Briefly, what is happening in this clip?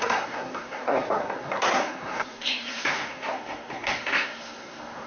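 Large plastic cutting mat and a glass globe lamp being handled on a desk.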